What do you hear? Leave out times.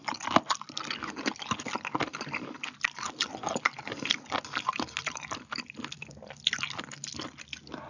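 Close-miked eating of cold raw-fish soup with noodles.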